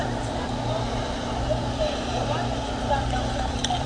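Low, steady hum of an idling car engine, with faint indistinct voices.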